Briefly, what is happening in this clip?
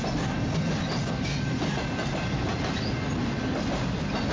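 Double-stack intermodal freight train cars rolling past: a steady, even rumble of steel wheels on rail with scattered clicks as the wheels cross rail joints.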